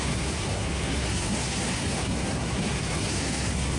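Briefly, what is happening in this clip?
Hose-fed compressed-air paint spray gun hissing steadily as it sprays paint onto a car body.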